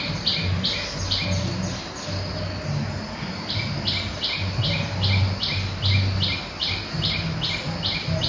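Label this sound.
animal call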